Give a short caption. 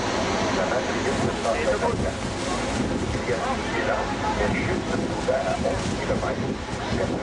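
Steady rush of water falling at Niagara's American Falls, mixed with wind buffeting the microphone. Passengers' voices come through faintly.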